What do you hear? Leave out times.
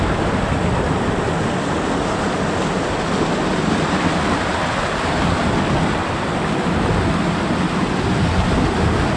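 Small mountain stream rushing steadily over rocks and gravel, with a low rumble of wind on the microphone.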